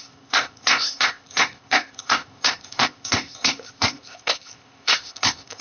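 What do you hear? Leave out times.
Metal pestle pounding roasted crab with garlic and chilli in a steel plate for a crab chutney.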